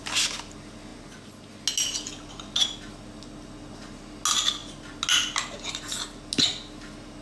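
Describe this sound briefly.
Kitchen utensils clinking and scraping against a glass mixing bowl and dishes, in irregular clusters of short clatter. A faint steady hum runs beneath.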